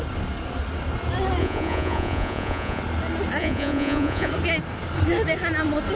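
Motorcycle engine running under way along a dirt track, a steady low rumble mixed with wind rush on the microphone.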